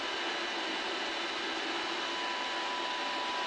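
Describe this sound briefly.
Homemade gasoline-fuelled ram jet engine running, a leaf blower forcing air into its intake: a loud, steady rushing roar with a steady high-pitched whine on top.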